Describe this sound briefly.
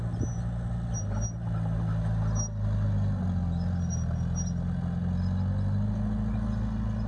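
Heavy-equipment diesel engine running steadily, its pitch sagging and recovering a few times as it takes load.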